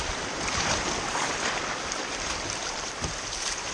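Sea water washing and splashing around a sea kayak as the double-bladed paddle strokes through it, with wind buffeting the microphone.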